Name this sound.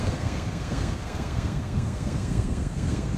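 wind and waves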